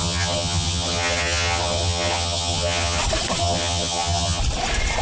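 Water from a garden hose pouring steadily into a pond, a continuous trickling splash, with one brief louder splash about one and a half seconds in.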